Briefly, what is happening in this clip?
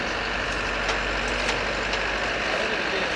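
Diesel engine of a JCB backhoe loader running steadily.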